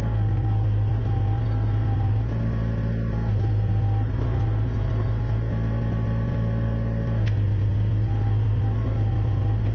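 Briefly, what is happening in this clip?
Yanmar excavator's diesel engine running, its note repeatedly rising and easing as the hydraulics load up to swing and lift the arm.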